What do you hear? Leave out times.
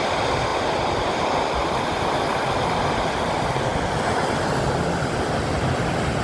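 Steady wash of surf breaking on the beach, with wind buffeting the microphone.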